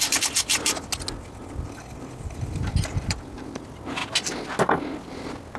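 Socket ratchet clicking rapidly for about a second and a half as it turns a spark plug out of the engine's cylinder head through a long extension and spark plug socket, followed by a few faint scattered clicks and one sharper knock about four and a half seconds in.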